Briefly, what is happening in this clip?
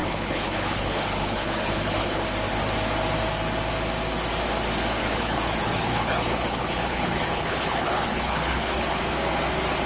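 Onboard sound from the upper deck of a Scania N230UD double-decker bus on the move: a steady low engine rumble and road noise, with a faint whine that rises and falls as the bus speeds up and slows.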